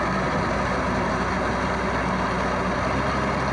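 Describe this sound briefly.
Diesel farm tractor engine running steadily under load while it pulls a rotary tiller through a wet paddy.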